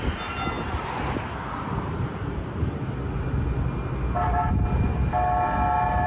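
Two horn blasts from a Valley Metro rail vehicle, several tones sounding together: a short blast about four and a half seconds in, then a longer one. Under them runs the steady low rumble of rail traffic at the stop.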